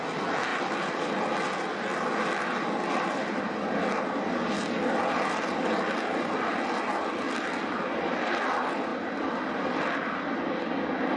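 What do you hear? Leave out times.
Two McDonnell Douglas AV-8B Harrier II jets in formation, their Rolls-Royce Pegasus vectored-thrust turbofans giving a loud, steady jet noise as they pass and climb away under power.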